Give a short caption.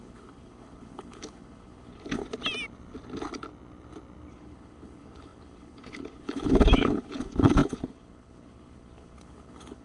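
Bluebird nestlings moving inside a wooden nest box: bursts of scratching and thumping against the box.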